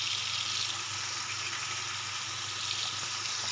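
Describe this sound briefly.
Pieces of tofu frying in hot oil in a wok, a steady sizzle of bubbling oil.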